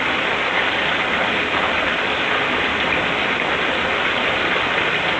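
Maple sap pouring steadily from a pipe into a metal tank, splashing and foaming as it lands.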